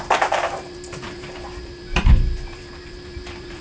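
A wooden room door's latch clicks shut with a short rattle, then a heavier thump about two seconds in.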